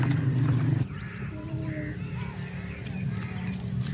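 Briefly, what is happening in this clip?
Plastic toy dump truck pushed over dry, stony dirt, its wheels crunching and clicking over soil and twigs in irregular crackles. Crows caw now and then.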